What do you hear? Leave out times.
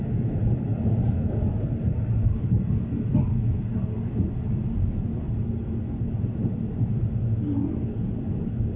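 Passenger train carriage in motion, heard from inside: a steady low rumble of wheels on the rails, with a few sharp clicks and knocks from the track along the way.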